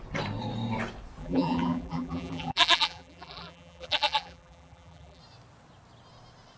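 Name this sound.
pig, goat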